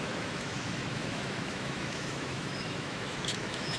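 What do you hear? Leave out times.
Steady hiss of outdoor background noise.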